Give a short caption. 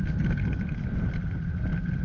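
Wind rushing over a bike-mounted camera's microphone and tyres hissing on a wet road as a road bike is ridden fast downhill, with a steady high whine running through the rumble.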